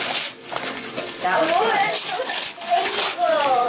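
Children's voices talking, with short bursts of wrapping paper rustling and crinkling between the words.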